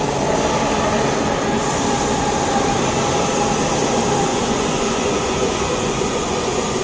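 Metro B Line subway train running past the underground station platform: a steady rumble of wheels on rail with a high whine over it.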